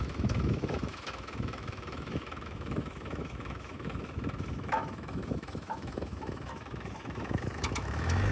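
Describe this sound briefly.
Mahindra 475 DI tractor's diesel engine running unevenly at low revs.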